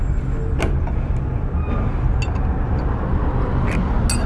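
A few short, sharp metallic clicks and taps, the loudest near the end, over a low steady hum: a 60-degree V-bit being fitted by hand into the CNC router's collet.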